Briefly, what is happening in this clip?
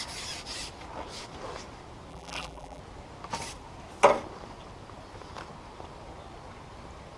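Carbon pole-fishing pole being pulled back in a series of short rasping, rubbing strokes as it slides through the hands and against the gear, with a few sharp knocks.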